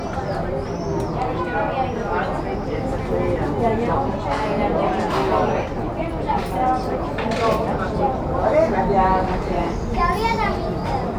Soundscapes > Urban
AMB EXTERIOR terraza heladeria frente iglesia Peniscola Viva los novios 250607
Exterior ambience having a drink in a bar, next to Peñíscola's church (next to the castle). The family of the bride aproaches and takes a seat during the recording, then, someone yells "VIVA LOS NOVIOS!". Recorded using the interanal mics of the Sony PCM M10 (with Rycote windfur), hidden inside a backpack, with capsules/fur poking out. You can hear me and my family speaking in a closer term, mixing English and Spanish languages.
heladeria, crowd, sillas, vivalosnovios, peniscola, bar, jaleo, field-recording, exterior, people, ambience, gente, walla, boda